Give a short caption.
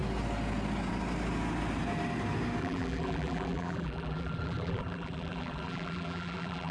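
Farm machinery running: a JCB wheel loader's diesel engine working as it fills a Peecon feed mixer wagon behind a tractor.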